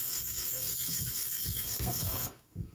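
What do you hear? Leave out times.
Steel knife blade being stroked rapidly back and forth on a wet whetstone, a rasping scrape with each stroke.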